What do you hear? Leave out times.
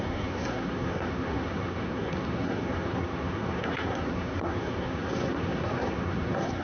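Scattered light metal clicks and clinks as small diesel engine parts are fitted together, a steel shaft being slid into the cast crankcase.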